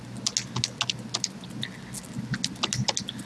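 Calculator keys being pressed to work out a sum: an irregular run of faint key clicks in two bunches, with a short pause between them.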